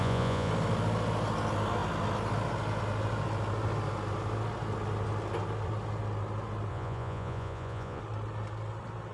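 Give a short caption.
Kubota M6040 tractor's diesel engine running steadily under load while its rear rotary tiller churns dry soil.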